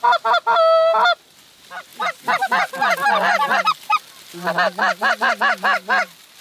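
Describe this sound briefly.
Goose calling: loud, rapid runs of honks and clucks in bursts, with short pauses between, as geese are worked in over a decoy spread.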